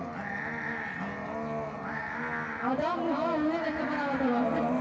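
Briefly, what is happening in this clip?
A man's voice through a stage microphone and loudspeakers, in long, drawn-out sung phrases that waver in pitch.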